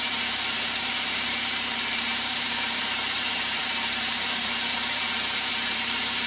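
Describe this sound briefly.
Milling machine running with an end mill cutting a slot in a metal block.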